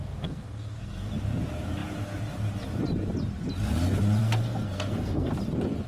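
Jeep Wrangler's engine pulling under load as it crawls over a steep, rutted dirt and rock mound. It revs up and gets louder about three and a half seconds in. Scattered sharp clicks sound over the engine.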